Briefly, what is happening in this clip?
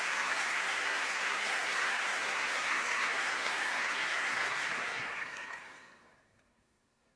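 Concert-hall audience applauding.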